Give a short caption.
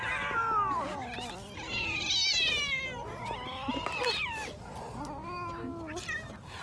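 A crowd of cats meowing over one another, many overlapping meows rising and falling in pitch, as they beg for food.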